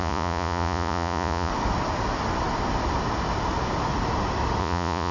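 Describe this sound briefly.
Steady rush of shallow river rapids, a dense even hiss of water over rock.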